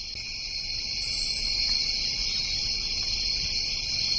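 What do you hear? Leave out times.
Chorus of crickets chirping steadily, fading in slowly from silence.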